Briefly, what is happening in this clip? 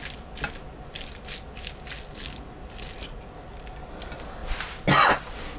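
Chopsticks clicking and scraping irregularly against a ceramic bowl while tossing sliced raw octopus and raw beef.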